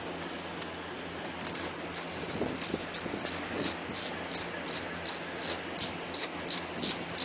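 Hand socket ratchet clicking as it is worked back and forth on a bolt, starting about one and a half seconds in and going on at an even pace of about four clicks a second.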